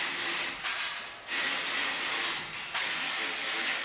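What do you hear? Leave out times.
Hand chain hoist being hauled under the weight of a heavy steel shelving unit, its chain rattling and clattering through the hoist.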